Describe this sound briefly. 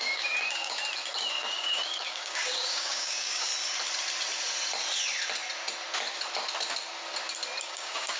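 Steel hand chisel cutting and scraping into wood clamped in a vise: a dense run of small scratchy clicks.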